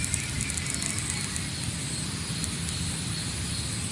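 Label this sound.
ambience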